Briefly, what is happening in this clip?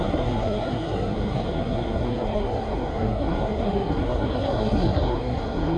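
Ocean surf washing and churning over a rock ledge, a steady rushing noise, with wind on the microphone.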